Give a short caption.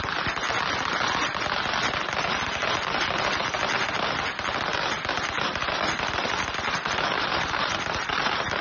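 Chinese New Year fireworks crackling: a dense, unbroken run of rapid pops that holds steady in loudness.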